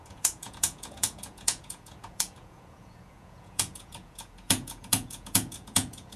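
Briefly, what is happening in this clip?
Shimano Altus ST-CT90 trigger shifter clicking through its gears: quick runs of sharp ratchet clicks in about four bursts as the levers are pushed and pulled up and down the six positions. The freshly cleaned pawls are engaging, so the shifter seems to be working.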